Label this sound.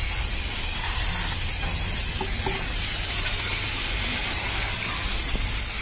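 aerosol spray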